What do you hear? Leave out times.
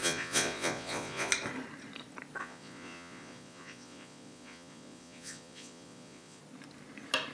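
Table knife and fork cutting a chicken burger on a plate: the blade sawing through the bun, with cutlery clicking and scraping against the plate.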